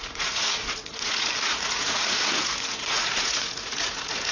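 Grey plastic poly mailer bag crinkling irregularly as it is handled and opened.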